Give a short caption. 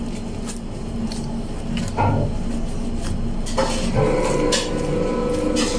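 Butcher's knife cutting and scraping meat from a carcass on a wooden block, with irregular sharp clicks of metal on bone, block and steel mesh glove.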